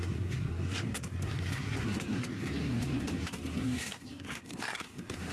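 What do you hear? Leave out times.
A minivan's engine running as the van drives off: a low, steady hum with several short whines that rise and fall in pitch, and scattered knocks and clatters.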